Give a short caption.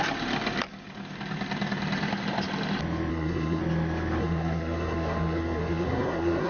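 Small Mariner outboard motor being started.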